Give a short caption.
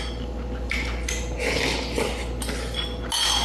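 Eating utensils clicking and clinking against a bowl of ramen in scattered taps.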